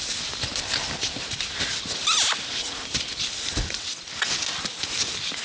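Soft hoofbeats of a horse and a handler's footsteps walking on a sand arena. There is a short hissing burst about two and a half seconds in and a single sharp click about two seconds later.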